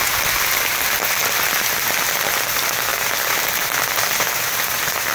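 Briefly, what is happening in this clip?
Steady rain falling, an even hiss broken by many scattered taps of single drops.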